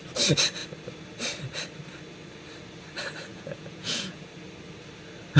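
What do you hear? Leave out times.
A young man's stifled laughter: breathy chuckles and snorts through the nose in short bursts.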